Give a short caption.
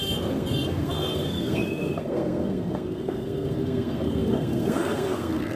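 A long stream of motorcycles and scooters riding past one after another, their engines rising and falling in pitch as each one goes by, with brief high-pitched tones now and then.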